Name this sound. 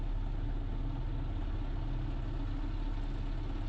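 boat engine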